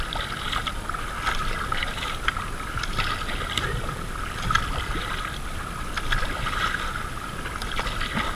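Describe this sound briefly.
Kayak paddle strokes splashing in a shallow flowing river, heard from a helmet-mounted camera.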